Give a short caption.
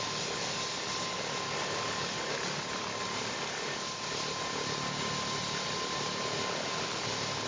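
Bell UH-1 Huey-type helicopter running on the ground with its main rotor turning: a steady rotor rush and turbine whine.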